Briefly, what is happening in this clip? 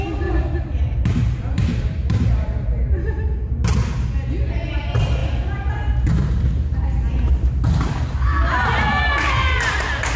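A volleyball being played back and forth in a rally: a dozen or so sharp, irregularly spaced smacks of the ball, echoing in a large gymnasium.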